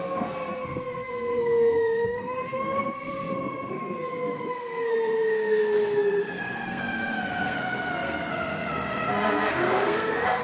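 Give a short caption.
Fire apparatus sirens wailing, sweeping up and down in pitch.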